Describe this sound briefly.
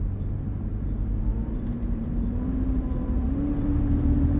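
Volvo B7TL bus's engine cooling fan whining with the vacuum-cleaner-like 'hoovering' sound, over the low rumble of the running bus, heard from inside the upper deck.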